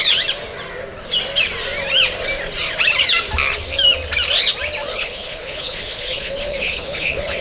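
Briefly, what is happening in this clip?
A dense chorus of many birds chirping and calling at once, with quick overlapping chirps that rise and fall in pitch and never let up.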